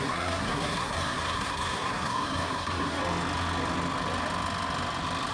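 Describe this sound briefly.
Mini concrete mixer running with its electric motor humming steadily and its drum turning, while a steel shovel scrapes and scoops sand and mortar, with a few sharp knocks.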